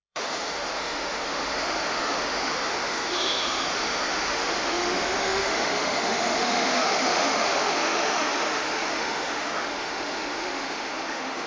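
Busy city street ambience: a steady rushing roar of traffic, with faint engine notes from passing vehicles. It starts abruptly under half a second in, swells slightly in the middle and eases a little near the end.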